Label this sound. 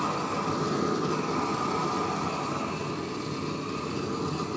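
propane torch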